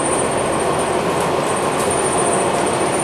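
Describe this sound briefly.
Cabin noise inside a MAN NL323F A22 city bus running slowly: a steady mix of diesel engine drone and road and body noise, with a thin high whine throughout.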